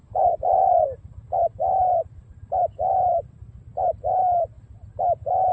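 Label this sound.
dove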